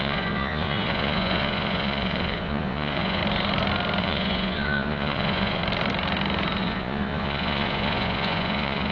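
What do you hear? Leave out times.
Class 121 railcar's diesel engine running, heard from inside the passenger saloon, as the railcar slows to a stand.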